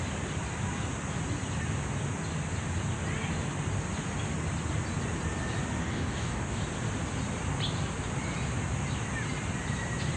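Outdoor ambience: a steady low rumble with a few short bird chirps scattered through it.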